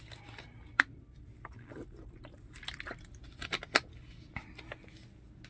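Clear plastic water bottle being handled: scattered crinkles of the thin plastic and sharp clicks, loudest around the first second and about four seconds in.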